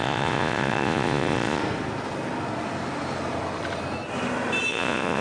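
City street traffic: vehicle engines and road noise from passing buses and auto-rickshaws, steady throughout, with a brief high-pitched tone a little under four and a half seconds in.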